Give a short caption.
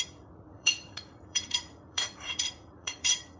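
Metal spoon clinking and scraping against a glass dish while scooping out diced green capsicum.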